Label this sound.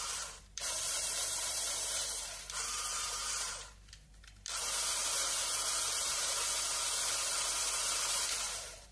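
toy electric motor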